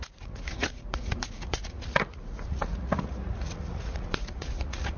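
A deck of tarot cards being shuffled by hand: a quick, irregular patter of soft card clicks and slaps.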